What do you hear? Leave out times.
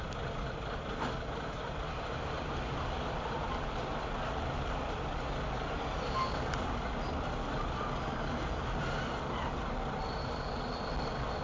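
Steady running sound heard from inside a Kashima Rinkai Railway 6000-series diesel railcar at speed: its vertical-cylinder diesel engine running with the wheels rumbling on the rails.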